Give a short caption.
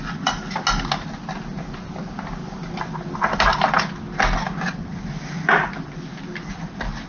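The plastic and metal parts of a Dell Latitude CPi laptop are handled during disassembly, with scattered sharp clicks and taps and a few short stretches of rubbing and scraping.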